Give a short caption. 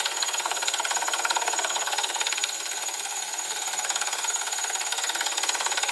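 Rockwell milling machine spindle running a fly cutter with a steady mechanical run and a thin high whine, facing a metal block.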